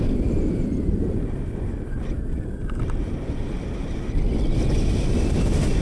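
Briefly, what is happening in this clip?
Wind rushing over the microphone of a selfie-stick camera on a tandem paraglider in flight.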